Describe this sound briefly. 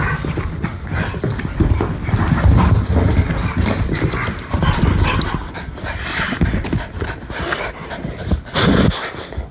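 A Jack Russell Terrier mix and an English Bulldog play-fighting.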